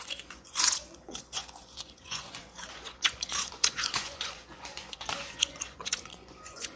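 A toddler chewing and biting crunchy food, with many irregular sharp crunches.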